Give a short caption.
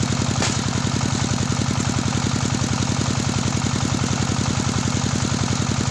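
Engine-driven portable circular sawmill running while its large blade rips a gmelina (white teak) log lengthwise.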